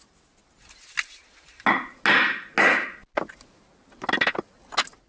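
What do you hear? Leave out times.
Multi-pronged leather pricking iron struck into a leather axe sheath to punch stitch holes.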